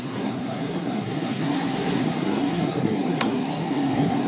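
Steady rumble of ocean surf and wind from the ocean video, played back through computer speakers, growing slightly louder, with one sharp click a little over three seconds in.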